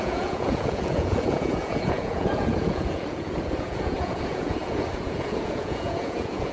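Steady low rumble and hiss of a cable car terminal's machinery running, with faint voices from people queueing.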